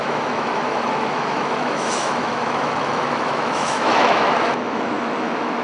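Forklift engine running amid the steady machinery din of a ship's cargo deck, with two brief hisses and a louder surge about four seconds in that cuts off suddenly.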